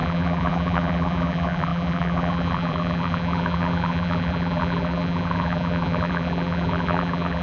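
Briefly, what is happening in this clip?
Gyroplane's engine and pusher propeller running steadily on the ground at low power, with a thin high whine over the engine note.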